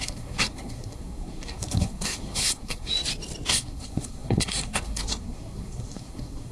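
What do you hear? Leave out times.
Scattered faint clicks, rustles and scrapes of hands handling a chicken-wire bird trap among leaves.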